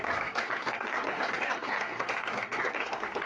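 Small audience applauding, many hands clapping at once. The clapping thins out and dies away just as it ends.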